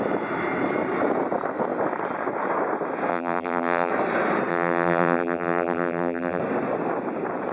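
Boeing 777 jet airliner on landing approach with its gear down, passing low overhead: steady jet engine noise that builds to its loudest about four to five seconds in, then eases slightly.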